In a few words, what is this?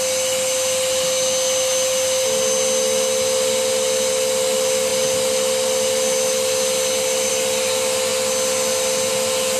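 vacuum cleaner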